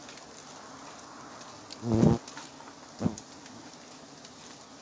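Steady hum of a giant honeybee colony clustered on its open comb. Two short, loud, low-pitched sounds break in about two seconds in, the second shorter and about a second after the first.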